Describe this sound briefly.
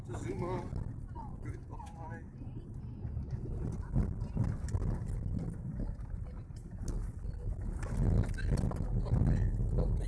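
A car driving on an unpaved dirt road, heard from inside the cabin: engine and tyres make a loud, steady low rumble.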